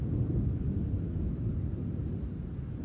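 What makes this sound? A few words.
thunder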